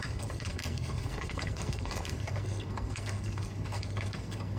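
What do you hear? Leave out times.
Pigeons pecking seed from a feeder tray: irregular sharp clicks and taps of beaks on grain and the tray, over a low steady hum.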